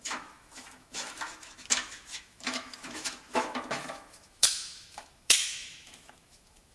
Snapping dry twigs in a metal bucket, inside the chapel at Churchill College, Cambridge UK. Sounds recorded for Menagerie Theatre's 2002-2003 production of Naomi Wallace's "The Retreating World".